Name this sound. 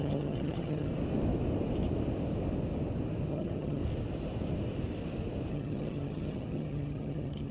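mountain bike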